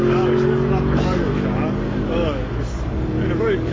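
A car engine running nearby with a steady low hum, fading out about two and a half seconds in, under people talking.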